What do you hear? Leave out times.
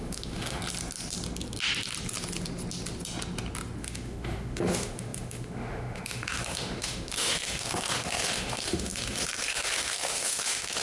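Clear plastic shrink-wrap being peeled and torn off a smartphone box, crinkling and crackling throughout.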